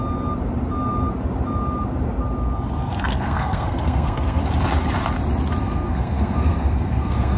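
A truck's backup alarm beeping steadily, a bit more than once a second, over the low rumble of an engine, with a few short knocks in the middle.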